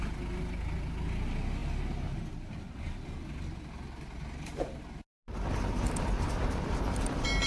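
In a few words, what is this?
tractor engine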